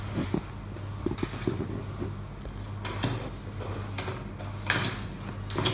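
Game cards being laid one by one on a tabletop: scattered light taps and a few short sliding strokes over a steady low hum.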